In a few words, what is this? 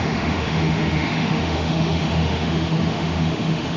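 jet engine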